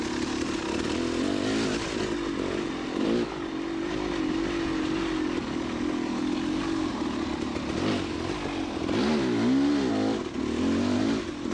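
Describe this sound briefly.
Dual-sport motorcycle engine running on a dirt trail under constantly changing throttle, its pitch rising and falling, with occasional knocks and clatter from the bike.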